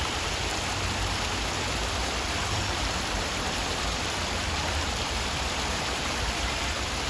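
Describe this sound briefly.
Shallow stream water running over stones: a steady rushing, with a low rumble underneath.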